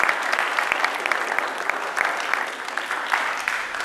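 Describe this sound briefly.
An audience applauding.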